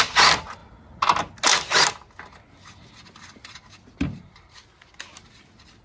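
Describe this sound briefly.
Metallic clicks and clinks of hand tools and fasteners being worked on a car's strut mount.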